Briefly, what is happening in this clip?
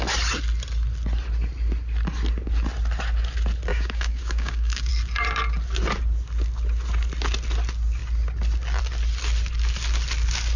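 Clear plastic shrink-wrap being slit and peeled off a cardboard product box: crinkling and tearing with scattered scratches and clicks, over a steady low hum.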